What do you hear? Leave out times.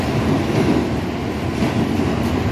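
Inside a New York City subway car under way: the steady low rumble of the train running on the rails, with a few brief clicks.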